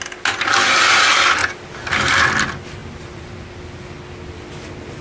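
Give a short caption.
Plastic brick-built model tank pushed by hand across a tabletop, its tracks and road wheels rattling and scraping in three short runs.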